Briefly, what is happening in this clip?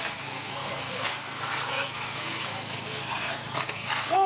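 Radio-controlled mini truggies racing on a dirt track.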